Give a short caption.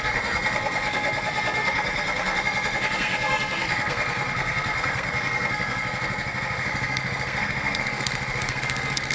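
Royal Enfield Classic Electra's single-cylinder engine running steadily under way, heard close from the bike itself.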